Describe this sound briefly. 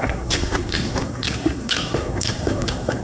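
Close-miked eating sounds from a plate of masala Maggi instant noodles with peas.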